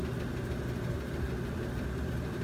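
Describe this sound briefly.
Steady drone of a Bombardier Q400's Pratt & Whitney PW150A turboprop engines and six-bladed propellers at taxi power, heard inside the cabin. It is a loud, even hum with several fixed tones and no change in pitch.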